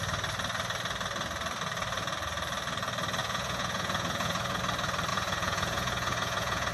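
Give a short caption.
New Holland 3230 tractor diesel engine running steadily under load as it tows a trailer piled high with paddy straw, growing louder as the tractor draws closer.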